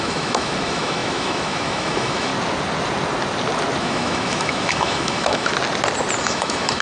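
Steady hiss of water and air, broken by one sharp knock about half a second in and a quick, irregular run of sharp clicks and knocks over the last two seconds.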